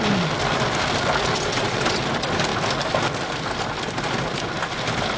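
Heavy rain pelting a car's windshield and roof, heard from inside the cabin: a dense, steady patter of drops.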